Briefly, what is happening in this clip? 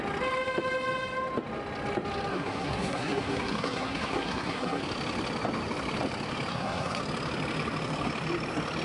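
Diesel-hauled train running with a steady rumble.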